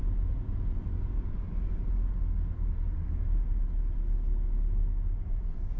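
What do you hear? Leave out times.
Steady low rumble of engine and road noise inside a moving car's cabin.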